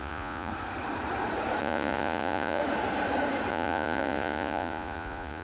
Soundscapes > Urban
A Tram driving by at high speed in Hervanta/Hallila, Tampere. Some car traffic or wind may be heard in the background. The sound was recorded using a Samsung Galaxy A25 phone